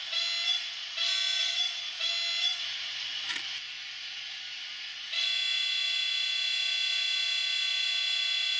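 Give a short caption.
Sound-equipped model WDG 4P diesel locomotive sounding its horn: four short blasts.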